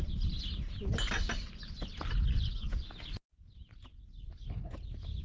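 Clinks and knocks of dishes and utensils with small birds chirping; the sound cuts out abruptly a little under three and a half seconds in, then quieter chirping and scattered clicks come back.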